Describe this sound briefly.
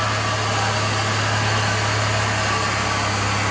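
A car engine idling steadily.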